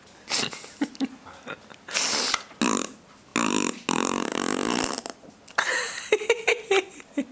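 A person making silly mouth noises, fart-like raspberries and burp-like sounds, in a string of short bursts with a longer buzzing raspberry near the middle.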